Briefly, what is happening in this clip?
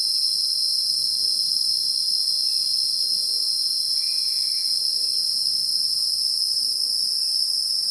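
Steady high-pitched drone of an insect chorus, unbroken throughout, with a few faint short chirps here and there.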